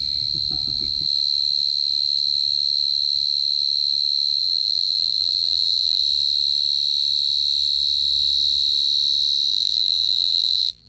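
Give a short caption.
Cricket chirping in one continuous, steady high-pitched trill.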